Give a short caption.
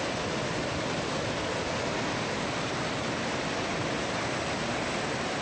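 Waterfall and the rocky stream below it rushing over rocks: a steady, even rush of falling and tumbling water.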